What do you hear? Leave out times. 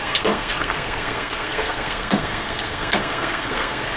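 A puri deep-frying in hot ghee in an iron karahi.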